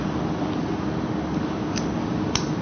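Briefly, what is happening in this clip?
Three faint, sharp clicks of a plastic lens cartridge being fitted into a Monarch IOL injector handpiece, over a steady low hum of room noise.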